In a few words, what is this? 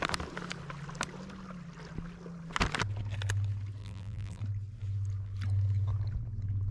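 kayak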